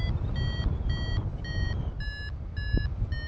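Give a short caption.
Paragliding variometer (XCtracer Mini IV) beeping a steady train of short tones.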